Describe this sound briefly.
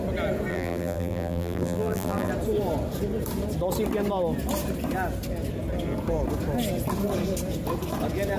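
Voices of players and onlookers at a handball court.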